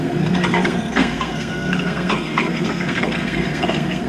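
Rustling and knocking of a home camcorder being handled and moved, with a scatter of clicks through the middle, over a steady low hum.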